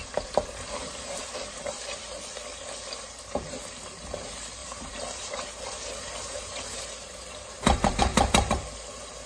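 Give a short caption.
Chopped tomatoes and onions sizzling gently in oil in a pot.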